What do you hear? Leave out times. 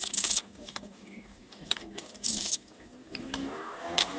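Steel scissor jack being washed by hand in a plastic basin of soapy water: metal clinking and scraping against the basin, water sloshing, and a wire brush scrubbing.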